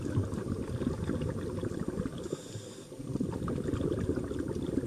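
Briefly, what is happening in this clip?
A scuba diver breathing through a regulator underwater.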